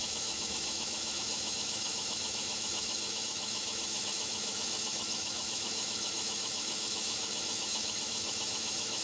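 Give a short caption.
Myford ML7 lathe running steadily with its spindle at about 460 rpm: an even mechanical drone with a thin high whine over it.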